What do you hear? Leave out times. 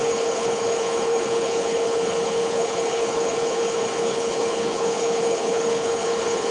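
TIG welding arc burning steadily on steel: an even hiss with a steady buzzing hum.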